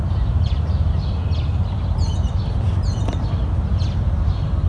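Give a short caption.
Several small songbirds chirping and singing, many short, high calls and trills overlapping one another, over a steady low rumble.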